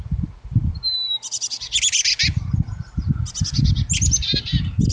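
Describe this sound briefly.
Black-capped chickadee nestling begging.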